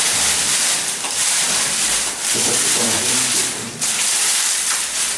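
Dry straw and costume cloth rustling and crackling as a Gille carnival costume is stuffed with straw.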